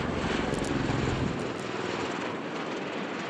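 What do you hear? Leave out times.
USAF CV-22 Osprey tiltrotor flying overhead, its proprotors and turboshaft engines making a loud, steady drone.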